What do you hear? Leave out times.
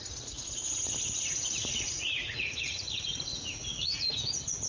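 Several birds singing and calling at once, a dense run of quick chirps and whistles that rise and fall, over an even background noise.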